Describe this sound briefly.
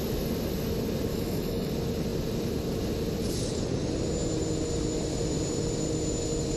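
Turbocharged Sea-Doo RXP-X 300 jet ski, its Rotax three-cylinder engine running hard at speed. The engine note holds steady with a high whine over it.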